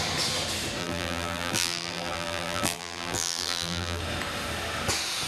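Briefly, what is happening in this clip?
Pneumatic aerosol filling machine cycling.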